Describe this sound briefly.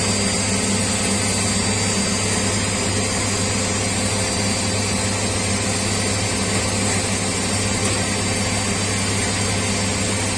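Beko front-loading washing machine on its spin cycle: the drum turning fast without pause, with a steady motor hum and a high whine over the rush of the drum.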